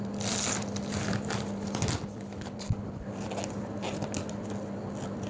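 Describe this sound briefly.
Plastic vacuum-sealer bag crinkling and rustling in irregular bursts as a fish is slid into it and the bag is handled and trimmed.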